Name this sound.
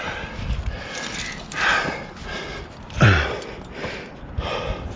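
breathing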